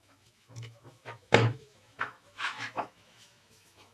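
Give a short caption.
Electric jigsaw cutting through plywood.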